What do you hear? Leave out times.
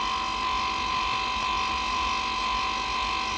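Electric machinery running steadily, a continuous hum with a prominent high whine.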